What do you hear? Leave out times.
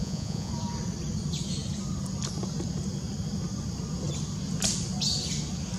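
A few short, high-pitched squeaks from a newborn macaque, over a steady high hiss of outdoor background.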